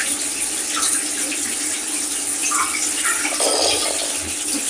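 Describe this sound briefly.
Water running steadily from a hand-held shower head lying in the bottom of a bathtub.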